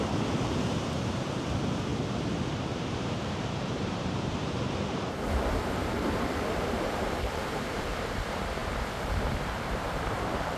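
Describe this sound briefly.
Storm surf crashing on the shore, with strong gale wind buffeting the microphone.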